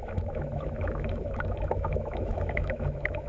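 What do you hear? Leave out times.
Muffled underwater sound from a camera submerged in a swimming pool: swimmers churning the water, a low rumble dense with small bubbling pops.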